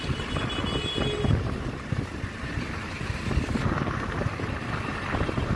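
Wind rushing over the microphone and road noise from a motorcycle riding in traffic, a steady rumble.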